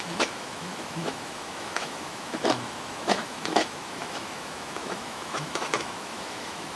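Metal palette knife dabbing and scraping thick acrylic paint onto a stretched canvas: a faint scatter of short, irregular ticks and taps.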